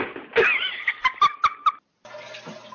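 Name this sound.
toilet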